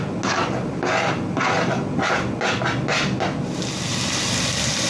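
Chopped onion and garlic scraped off a plastic cutting board into a frying pan, a quick series of scrapes and taps. From about three and a half seconds in, the onion and garlic sizzle steadily in hot oil.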